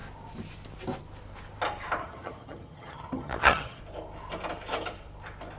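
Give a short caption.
Scattered quiet clicks and light knocks of hands fumbling at a door lock.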